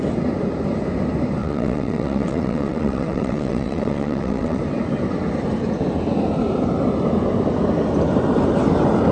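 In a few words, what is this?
burner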